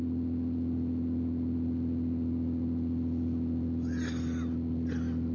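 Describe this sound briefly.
Steady engine and road drone inside a car cruising at highway speed, with a low steady hum. It slowly grows louder over the stretch.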